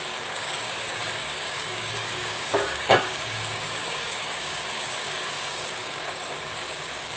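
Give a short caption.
Rice-flour chips deep-frying in hot oil in a kadai on a low flame: a steady, high sizzling hiss, with a few sharp clicks scattered through it.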